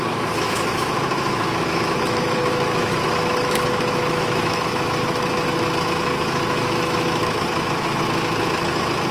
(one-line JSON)
{"title": "Havana, Cuba - Vedado early morning soundscape", "date": "2009-03-18 03:30:00", "description": "Early morning in the Vedado neighbourhood, with roosters and truck.", "latitude": "23.14", "longitude": "-82.40", "altitude": "7", "timezone": "America/Havana"}